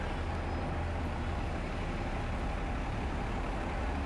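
City buses idling with a steady low rumble over general street traffic noise.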